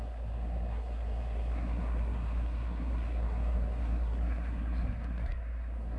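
Boat motor running at a steady speed under way, a continuous even drone with a low hum, with water and wind noise mixed in.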